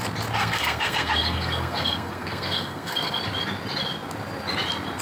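Parrot chick making faint, short high chirps over and over, with a brief patch of clicking and rustling about half a second in.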